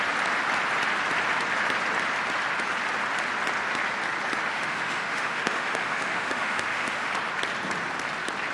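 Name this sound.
applause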